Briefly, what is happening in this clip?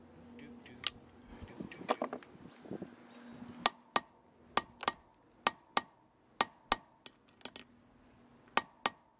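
Claw hammer striking hickory nuts on a concrete cinder block to crack their hard shells: sharp whacks, about two dozen, often in quick runs of two to four.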